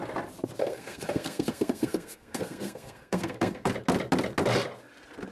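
Sooty stovepipe section scraping and knocking inside a galvanized metal garbage can as creosote is cleaned out of it and rattles down into the can: a dense run of scrapes and knocks that stops about four and a half seconds in.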